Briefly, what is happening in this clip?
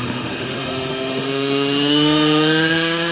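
Sport motorcycle engine heard from on board at track speed, its note climbing and falling several times as the bike accelerates out of corners and slows into them.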